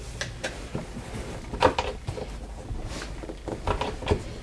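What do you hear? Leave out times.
A one-handed bar clamp being set over a metal leather stamp and squeezed tight, with clicking from its trigger and knocks as it is handled on the bench.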